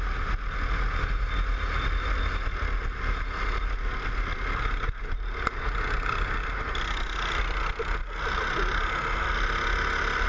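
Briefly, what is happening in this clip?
Go-kart engine running at speed on track, heard from the kart itself: a steady drone whose pitch rises and falls a little with the throttle, with a few brief drops in level.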